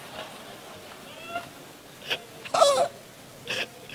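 A quiet pause with faint room tone, broken by a few brief vocal sounds from a person. The loudest is a short high voiced sound, like a stifled laugh, a little before the end of the third second, followed by a breath.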